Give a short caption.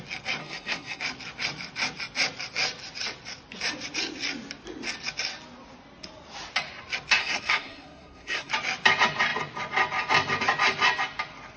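Rapid back-and-forth hand scrubbing along the grooves of a Bühler roller mill's fluted roll, cleaning off caked residue.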